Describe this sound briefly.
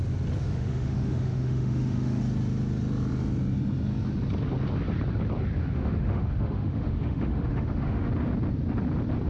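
Wind rushing over the microphone on a moving motorcycle, over the running of motorcycle engines.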